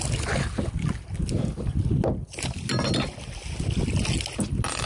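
Water sloshing and lapping against a small outrigger boat drifting at sea, with wind buffeting the microphone and a few short knocks.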